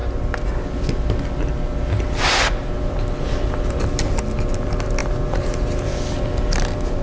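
Small clicks and taps of laptop parts and screws being handled and fitted during reassembly, with a short scraping rustle about two and a half seconds in and another near the end, over a steady low hum.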